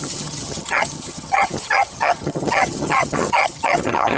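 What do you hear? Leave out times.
A beagle baying while running a rabbit's scent trail.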